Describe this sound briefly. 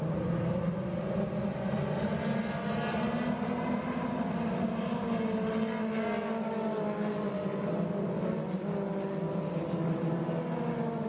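Thunder Car class stock cars racing on a dirt oval: several engines running at once, their pitch rising and falling as the cars accelerate and lift around the track.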